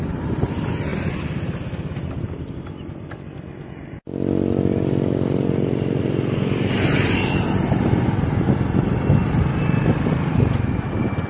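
Riding a motorcycle along a road: the engine running under a steady rumble of wind on the microphone. The sound drops out for an instant about four seconds in, and a swell of hiss comes a few seconds later.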